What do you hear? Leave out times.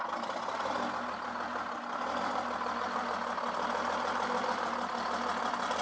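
The turbocharged Detroit Diesel 6-71, an inline-six two-stroke diesel, in a 1963 GMC Crackerbox cabover, idling steadily.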